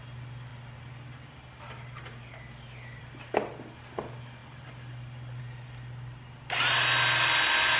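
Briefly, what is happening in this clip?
Cordless drill boring a hole through a steel door hinge into a solar panel's aluminium frame.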